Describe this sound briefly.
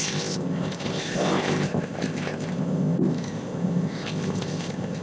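Wind on the microphone and outdoor hiss.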